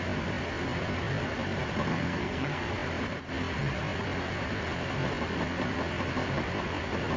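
Steady background noise, a low hum under a hiss, with no distinct events; it dips briefly about three and a half seconds in.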